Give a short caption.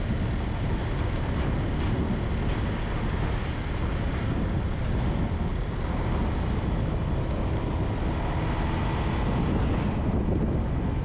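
Steady wind buffeting the microphone over the running noise of a moving motorbike and its tyres on the road.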